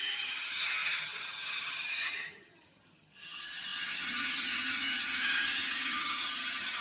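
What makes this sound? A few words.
power tool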